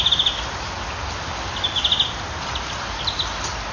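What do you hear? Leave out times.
Outdoor field ambience.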